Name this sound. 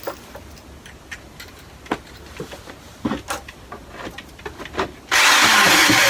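power drill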